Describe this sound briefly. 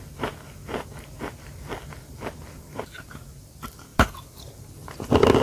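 Person biting and chewing a dry lump of chalk: a steady run of crunches.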